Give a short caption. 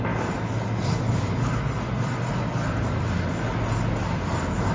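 Oil pastel scraping and rubbing across paper in quick, repeated back-and-forth strokes, colouring in a drawing; faint and steady.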